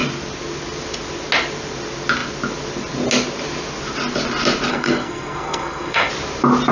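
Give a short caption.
Screwdriver and metal parts of a Sig Sauer P226 pistol frame clicking and clinking as the grip screws are undone and the grip plates lifted off: irregular light metallic clicks and taps, several of them louder.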